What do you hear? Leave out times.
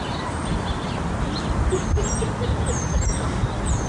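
A small bird chirping.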